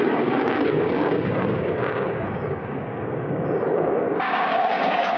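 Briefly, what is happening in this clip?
Loud, continuous jet noise from fighters in flight. First a MiG-29 climbs away on both afterburners.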